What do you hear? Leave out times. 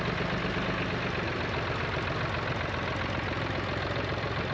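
Zetor 3011 tractor's two-cylinder diesel engine idling steadily.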